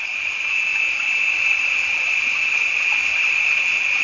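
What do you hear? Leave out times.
Night-time insect chorus in tropical forest: a steady, high-pitched, unbroken drone.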